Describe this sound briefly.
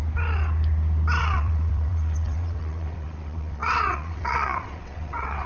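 A crow cawing in two runs of three or four short, harsh caws.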